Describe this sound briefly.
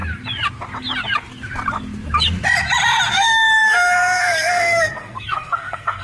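Chickens clucking.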